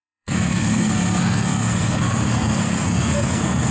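A steady high cricket trill over a low, steady motor-vehicle engine hum, broken by a half-second of dead silence just after the start.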